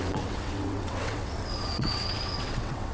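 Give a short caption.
Distant fireworks.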